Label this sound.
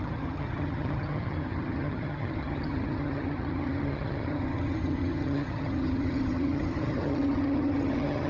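outboard motor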